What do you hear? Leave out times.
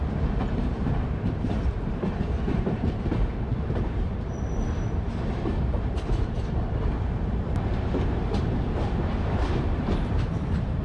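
Passenger train coach rolling over the tracks and points: a steady rumble of wheels on rail with scattered clicks over joints and crossings, heard through an open coach door.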